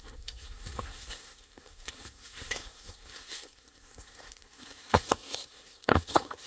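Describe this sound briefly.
Hoes chopping and scraping into dry, stony soil, with stones and clods rattling. It comes as scattered scrapes and knocks.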